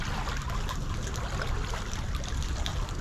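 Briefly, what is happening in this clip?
Outdoor ambience on a saltwater fishing pier: wind rumbling on the microphone over the rush of moving water, with a few faint ticks.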